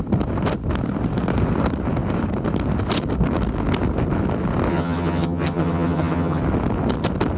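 Heavy storm surf breaking and churning over rocks, a dense steady rush heard through strong wind buffeting the microphone in short gusts.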